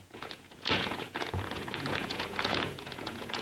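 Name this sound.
plastic bag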